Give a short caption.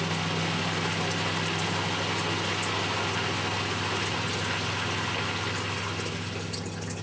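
Vintage Philips SL 202 front-loading washing machine turning its drum of wet laundry during rinsing: a steady motor hum with water and tumbling noise.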